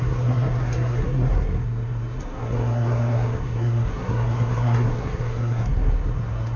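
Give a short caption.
MGF race car's engine heard from inside the cockpit at speed on track.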